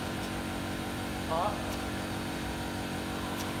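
A steady low mechanical hum, even throughout, with a single short spoken word about one and a half seconds in.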